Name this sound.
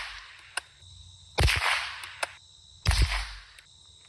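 rifle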